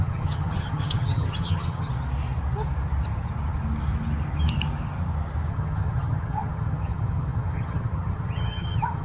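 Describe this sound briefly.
Outdoor background: a steady low rumble with occasional faint bird chirps and a few light clicks.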